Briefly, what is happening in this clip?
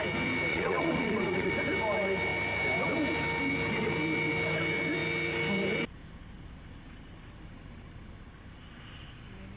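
Su-30MKM's twin AL-31FP turbofan engines running on the ground with a steady high whine, a voice talking over them.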